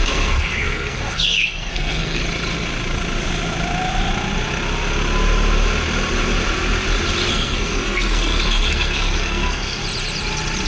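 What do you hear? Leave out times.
Go-kart engine running under the driver, its pitch rising and falling in slow swells as the kart accelerates out of and slows into corners.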